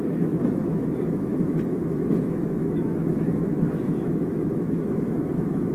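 Steady cabin noise inside an Airbus A321 airliner at cruise: an even, low rush of engine and airflow noise with no change in level.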